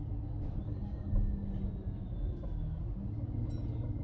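Alexander Dennis Enviro 300 single-deck bus heard from on board: its diesel engine runs with a steady low hum, with a single thump about a second in and a few faint high squeals.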